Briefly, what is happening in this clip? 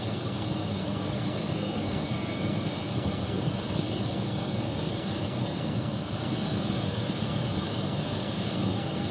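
Steady jet-turbine noise of an airliner on the apron: a continuous roar with a high-pitched whine.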